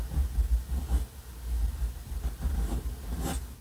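Noodler's Ahab fountain pen's untipped flex nib scratching faintly across paper in short, irregular strokes while writing script, over a steady low rumble.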